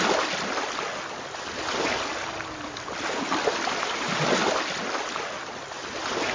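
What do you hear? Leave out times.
Ocean waves washing on a shore.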